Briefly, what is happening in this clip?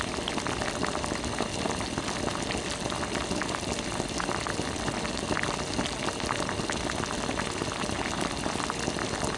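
A stream of water pouring into a shallow tarpaulin pool: a steady splashing rush with small scattered drips.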